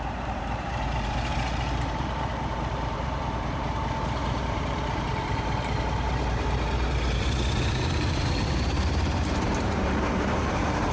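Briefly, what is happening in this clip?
Class 47 diesel locomotives, with their Sulzer twelve-cylinder engines, pulling away under power.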